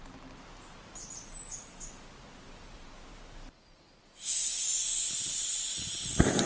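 Backpacking canister stove on an MSR gas canister: gas hisses loudly from the opened valve, then a click from the lighter about two-thirds of the way in, and the burner lights and runs with a steady rushing flame. Before that there is faint outdoor quiet with a few thin bird chirps.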